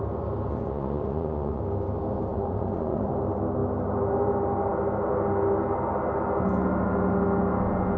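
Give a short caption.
Large gongs, among them a Paiste gong and a Mars planet gong, rolled with soft felt mallets: a dense, unbroken wash of overlapping ringing tones.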